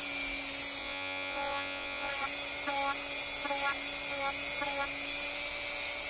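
Dremel 4000 rotary tool switched on, its pitch rising as it spins up, then running at a steady high whine while its medium sanding drum is worked over the glued seams of an EVA foam mask.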